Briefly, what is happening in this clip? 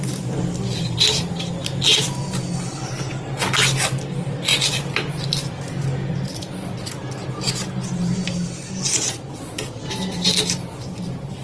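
Kitchen knife cutting green capsicum (bell pepper) into pieces on a wooden cutting board: irregular sharp taps of the blade striking the board as it slices through the pepper.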